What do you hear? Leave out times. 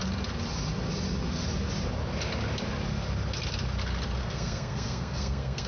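Samurai Paint aerosol spray can hissing in a series of short spurts as decorative chrome paint is sprayed in light passes. A steady low rumble sits underneath.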